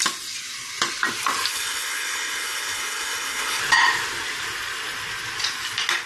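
Chunks of raw beef sizzling as they go into hot oil in a stainless steel pot: a steady frying hiss that fades away near the end. A few clicks and knocks against the pot come through it, the loudest about three and a half seconds in.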